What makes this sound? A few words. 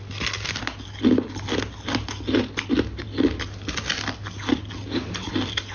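ice chewing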